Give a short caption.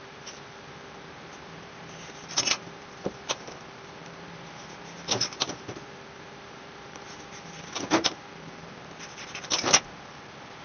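Steel ruler and square clicking and clinking as they are set down and shifted on a board and workbench, with short pencil strokes scratching along the ruler. The clicks come irregularly throughout, over a faint steady hum.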